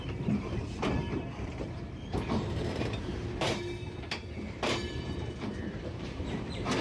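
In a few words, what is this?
train wheels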